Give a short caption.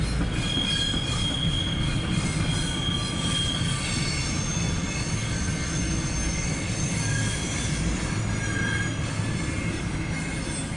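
Empty steel coal hopper cars rolling past: a steady low rumble of wheels on rail.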